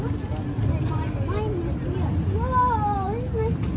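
Busy street ambience with passersby's voices over a low rumble of traffic. About two and a half seconds in, a voice gives one long wavering call that rises and falls for about a second, the loudest sound here.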